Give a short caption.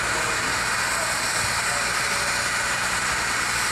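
Narrow-gauge steam locomotive standing with steam escaping from low on its side in a steady hiss.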